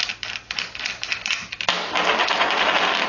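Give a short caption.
Small metal parts clinking and rattling against each other as an angle grinder's head is taken apart by hand.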